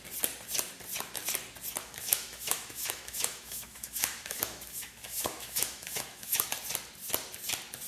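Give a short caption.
Tarot deck being shuffled by hand.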